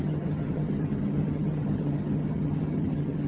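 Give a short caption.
Mercedes-Benz OM 457 LA straight-six diesel of an articulated city bus running steadily.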